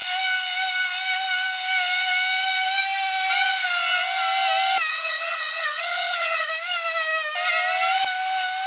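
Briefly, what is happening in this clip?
DeWalt random orbital sander running on a purpleheart cutting board.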